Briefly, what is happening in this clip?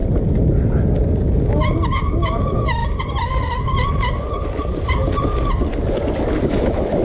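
Wind buffeting the microphone of a handlebar-mounted camera over the rattle of a bicycle riding a rough forest track.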